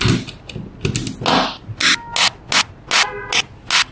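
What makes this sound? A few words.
magnet balls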